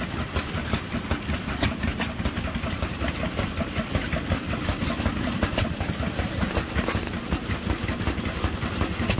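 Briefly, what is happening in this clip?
Antique stationary gas engines running: a steady, rapid chuffing that goes on throughout.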